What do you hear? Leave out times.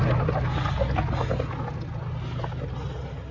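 Ram pickup truck pulling away on a gravel road. A low engine rumble fades steadily as it moves off, with scattered crunches and pops of gravel under the tyres.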